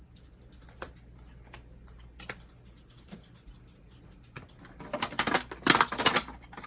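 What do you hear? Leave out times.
Handling of Heroclix figure cards and clear plastic packaging on a tabletop: scattered light clicks and taps.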